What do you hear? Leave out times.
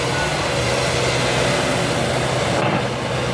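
A JCB tracked excavator's diesel engine running steadily while its demolition grab works.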